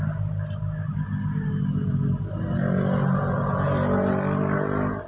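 Excavator's diesel engine running loudly and steadily, its pitch shifting slightly as it works; the sound dips sharply near the end.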